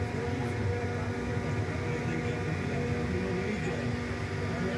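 Vehicle engines running at a motor-show demo area: a steady droning hum with a rough low rumble that swells and eases.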